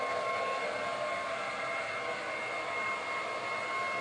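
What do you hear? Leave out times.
Handheld hair dryer running continuously: a steady rush of blown air with a constant high motor whine.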